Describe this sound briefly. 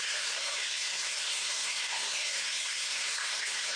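Chicken frying in hot oil, a steady sizzle.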